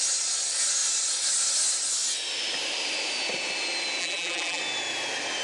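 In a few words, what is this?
mitre saw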